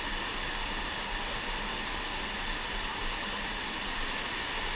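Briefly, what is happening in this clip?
A steady rushing noise that holds even, with small flutters in level and a low rumble underneath.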